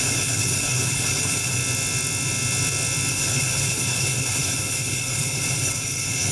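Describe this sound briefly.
Small ultrasonic bath and its water-circulation pump running.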